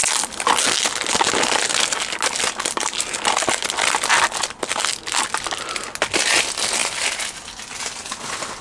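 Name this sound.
plastic wrapping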